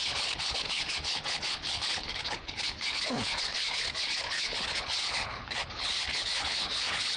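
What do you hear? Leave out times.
Loud, rapid rubbing and scraping very close to the microphone, a sanding-like scratch of many quick strokes.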